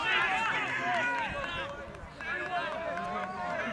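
Many voices of rugby players and sideline spectators shouting and calling out over one another during open play, with one long drawn-out shout about three seconds in.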